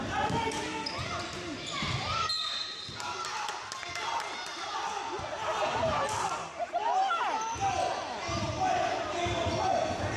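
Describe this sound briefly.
A basketball being dribbled and bouncing on an indoor gym floor, with repeated sharp bounces, over continuous spectators' voices and shouts in a large gym hall.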